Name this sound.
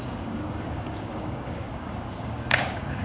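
heel click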